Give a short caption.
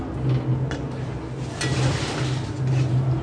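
A metal ladle scraping and stirring a thick potato curry in a metal pan, with a few sharp clinks against the pan's side. A steady low hum runs underneath.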